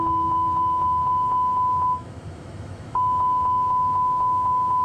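Airbus A320 cockpit warning alarm sounding after a dual engine failure: a loud, high, steady beep pulsing about four times a second, with a lower tone under it in the first second. It breaks off for about a second in the middle and then starts again.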